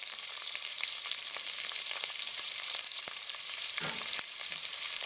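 Chopped onions, curry leaves and green chillies sizzling and crackling in hot oil in a pan: a steady frying hiss full of small pops.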